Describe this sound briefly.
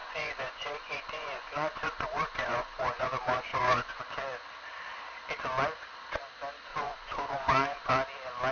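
Continuous talking, loud and lo-fi like a radio broadcast, its words too unclear to make out.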